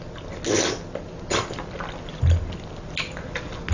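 A person chewing and biting food close to the microphone: a few short crisp mouth sounds, with soft low thumps about halfway through and near the end.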